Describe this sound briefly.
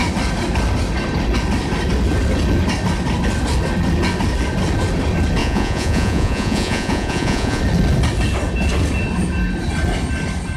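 Freight train's coal hopper cars rolling past on the rails, wheels clicking over the joints.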